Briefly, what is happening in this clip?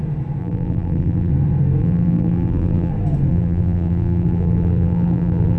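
Mercedes-Benz O530 Citaro city bus heard from inside while driving.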